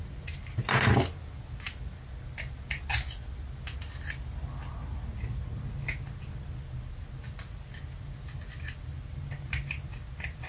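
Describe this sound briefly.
Small metal tools and a metal workpiece being handled and set down on a hard stone countertop: scattered light clicks and taps, with a few louder knocks.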